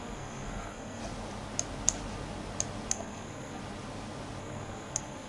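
Computer mouse button clicking six times, mostly in close pairs, over a steady low background hum.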